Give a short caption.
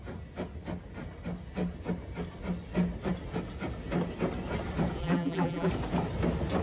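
Steam locomotive Howard working past close by.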